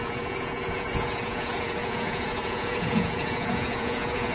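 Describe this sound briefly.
Richpeace double-head automatic sewing machine running, both heads stitching at once.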